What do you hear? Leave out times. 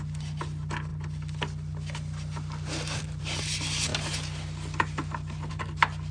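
Metal clicks, knocks and scraping from a 13 mm socket on an extension working a battery hold-down bolt loose.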